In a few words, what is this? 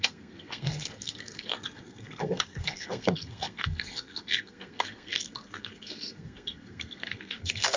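chewing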